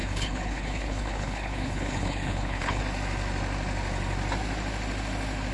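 JCB 3DX backhoe loader's diesel engine running steadily while the backhoe digs and swings a load of sand, with a couple of faint knocks.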